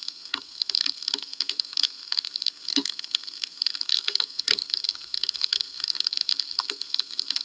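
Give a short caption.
Irregular pattering taps and sharp clicks over a faint low hum.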